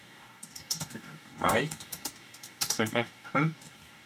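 Typing on a computer keyboard: quick, irregular key clicks.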